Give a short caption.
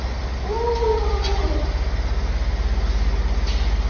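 A vehicle engine idling.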